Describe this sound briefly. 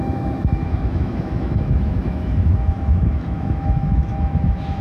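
Fukui Railway tram running slowly over the depot tracks: a low rolling rumble with a steady hum that grows louder as it passes close, and a few sharp clacks of the wheels over rail joints and points.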